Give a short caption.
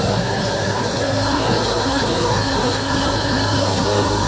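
Diesel engines of a John Deere tractor and a JCB backhoe loader idling with a steady low hum.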